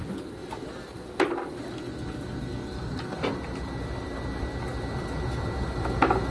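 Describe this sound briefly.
Weima WL4 single-shaft wood waste grinder running with a steady machine drone and scattered knocks.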